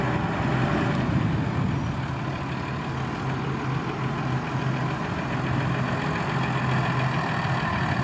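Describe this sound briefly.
Farm tractor diesel engines running steadily while pulling reversible ploughs through stubble.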